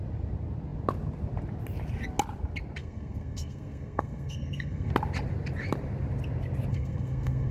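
Pickleball rally at the net: about six sharp pops of paddles hitting the plastic ball, irregularly one to two seconds apart, over a low steady hum that grows louder about halfway through.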